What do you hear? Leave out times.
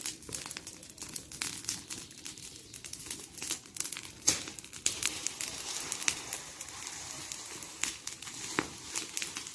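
A pile of dry branches and leaves burning, crackling with many sharp pops over a steady hiss.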